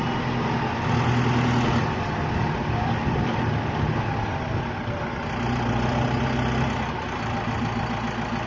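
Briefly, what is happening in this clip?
Lindner Lintrac tractor's diesel engine running steadily.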